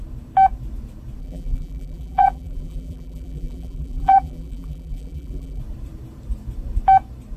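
LG Scoop (AX260) phone's keypad beep sounding four times, a short single-pitched beep every couple of seconds, the last after a longer pause. Each beep is a press of the navigation key, scrolling to the next wallpaper in the phone's menu.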